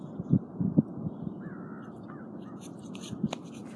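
Hands rubbing and patting together to brush off clinging dirt: a few soft pats in the first second or so, then a faint dry rustle.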